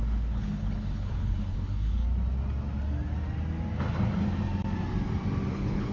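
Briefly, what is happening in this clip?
JCB 435S wheel loader's diesel engine working under load, its pitch rising and falling as it pushes chopped maize up the silage clamp with a buckrake.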